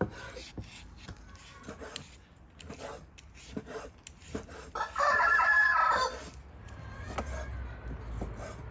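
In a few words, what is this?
rooster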